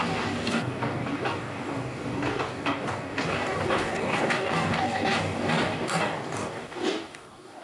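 Table-top stone wet grinder running, its stainless steel drum turning green gram batter against the grinding stones. A steady motor hum carries irregular clicking and rattling from the stones. It fades down about seven seconds in.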